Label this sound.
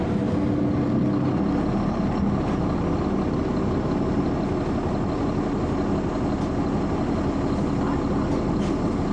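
bus engine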